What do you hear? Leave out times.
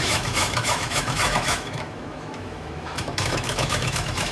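Carrot being grated on a metal box grater.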